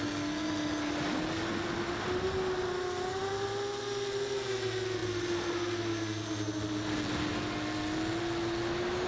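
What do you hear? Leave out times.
FPV quadcopter's brushless motors and 5-inch propellers whining in flight.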